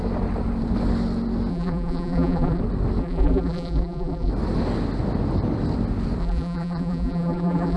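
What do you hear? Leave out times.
A sailing yacht's engine running steadily as a low hum, with wind buffeting the microphone and water washing past the hull.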